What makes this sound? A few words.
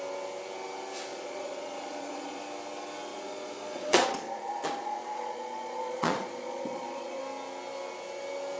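baseball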